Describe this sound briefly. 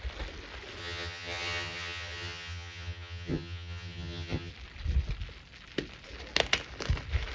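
Wet white powder fizzing and crackling as hands press into it and crumble chalky clumps.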